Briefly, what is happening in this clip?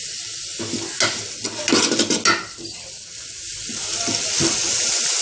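Onion and tomato masala sizzling in oil in an aluminium pot while a steel spoon stirs it, the spoon scraping and knocking against the pot now and then.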